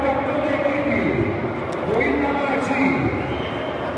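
Mostly speech: a man's voice, indistinct and echoing, over the steady murmur of people in a large hall.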